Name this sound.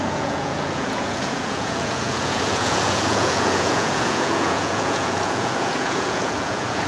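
floodwater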